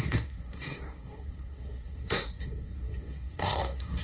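Small clicks and rustles of handling as a flat wooden stick is fitted onto the bit of a cordless drill that is not running, with one sharp click a little past the middle and a brief rustling scrape near the end, over a faint low hum.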